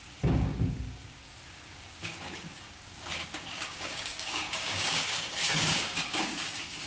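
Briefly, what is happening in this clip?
Kitchen handling noises.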